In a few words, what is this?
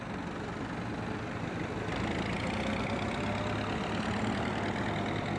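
tractor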